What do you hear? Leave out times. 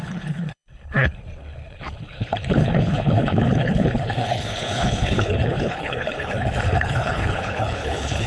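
Underwater sound of scuba divers breathing through regulators.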